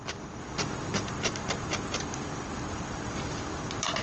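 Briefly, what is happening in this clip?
Kitchen knife cutting a peeled mango into cubes over a ceramic plate: a series of light clicks as the blade meets the plate.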